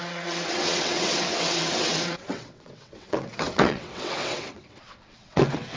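Handheld electric sander running steadily on a sign being prepped for paint, switched off about two and a half seconds in, followed by a few knocks and handling clatter.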